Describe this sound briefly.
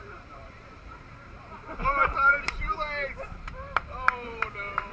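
Outdoor race-side crowd noise with indistinct voices.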